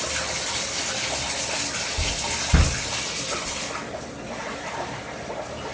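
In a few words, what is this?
faucet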